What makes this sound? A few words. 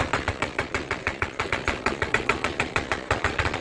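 fireworks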